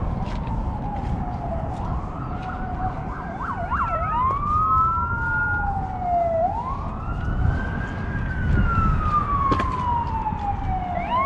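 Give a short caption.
Emergency vehicle siren wailing.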